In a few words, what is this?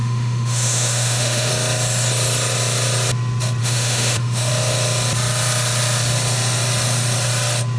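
wire wheel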